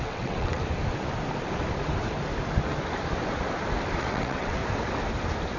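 Shallow rocky river rushing over stones in a steady wash, with wind buffeting the phone's microphone and a brief thump about two and a half seconds in.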